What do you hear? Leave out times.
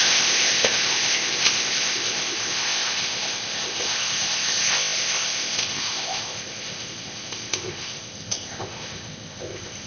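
Marinated mutton sizzling in hot oil in a kadai, just added and being stirred with a steel spatula.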